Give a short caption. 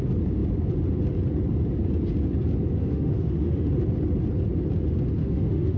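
Steady cabin noise of a jet airliner in flight, heard from a window seat over the wing: an even, dense low rumble of engines and airflow.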